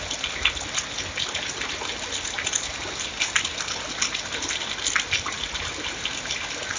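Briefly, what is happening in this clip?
Steady rain: a continuous hiss with many sharp, close drop hits scattered through it.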